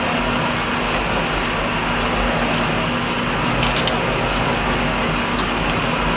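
Steady background hum and hiss of room noise, with a few faint soft clicks about four seconds in.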